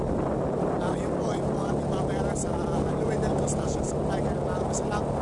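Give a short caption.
A small motorcycle engine running at road speed, with wind buffeting the microphone.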